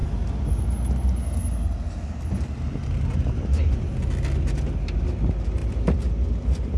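A vehicle driving on a rough dirt road: a steady low rumble of engine and tyres, with scattered knocks and rattles as it goes over the bumps.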